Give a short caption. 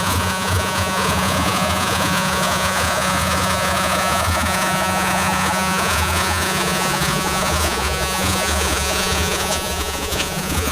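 Tata 1612 4x4 truck's diesel engine running as it wades through a flooded river, with water surging around it.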